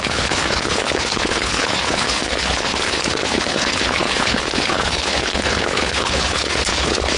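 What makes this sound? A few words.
rain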